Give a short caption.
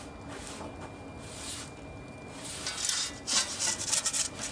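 Repeated scraping and rubbing of metal, typical of an aluminium pizza peel or pan being worked, with a few sharp clicks.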